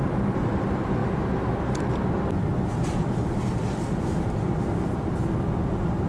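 Steady road and engine noise inside the cabin of a Renault Captur cruising on an open road.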